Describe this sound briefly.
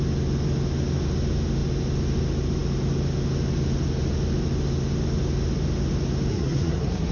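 Helicopter in flight heard from inside the cabin: loud, steady rotor and engine noise with a deep hum and a faint high whine that hold unchanged throughout.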